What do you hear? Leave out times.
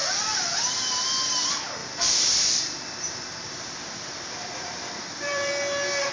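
Shoe-lasting machine letting out compressed air.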